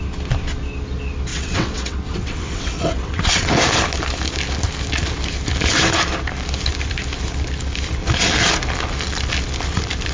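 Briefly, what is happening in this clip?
Hands squeezing and crushing freshly dyed, still-damp gym chalk in a plastic bowl.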